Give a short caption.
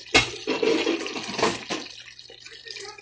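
Fish curry bubbling and spluttering as it simmers in a non-stick frying pan, in irregular spurts and pops.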